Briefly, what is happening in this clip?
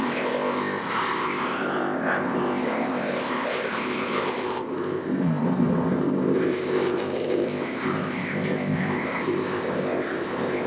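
Dirt-track race cars' V8 engines running hard on practice laps, loud and continuous. The pitch climbs as the cars accelerate and drops as they lift off, with more than one engine heard at once.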